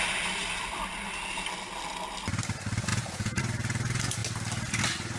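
A dirt bike's engine running under a steady hiss of water spray. A sudden cut about two seconds in brings a louder quad ATV engine revving unevenly under load as it climbs out of a muddy gully, with scattered knocks.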